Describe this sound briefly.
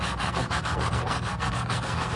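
A bristle brush scrubbing foamy cleaner into a leather loafer in rapid back-and-forth strokes, a wet, bristly rasp.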